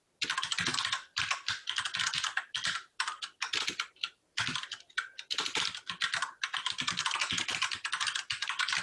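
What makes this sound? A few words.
keyboard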